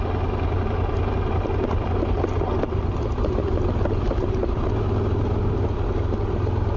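Ducati motorcycle engine running steadily while the bike rides along a gravel track, with a few light ticks scattered through.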